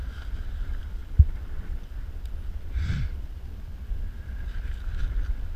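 Steady low wind rumble on the microphone, with a short thump about one and a half seconds in and a brief rustle about three seconds in as the small ice-fishing rod and reel are handled.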